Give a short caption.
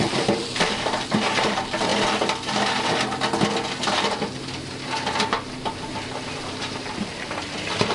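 Dump truck tipping a load of broken stone: rock clattering and sliding down the bed and the bank in a dense run of knocks and rushing, over a steady engine drone.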